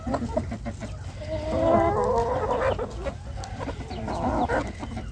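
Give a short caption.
A flock of backyard hens clucking and calling while they feed, with many short clicks of pecking.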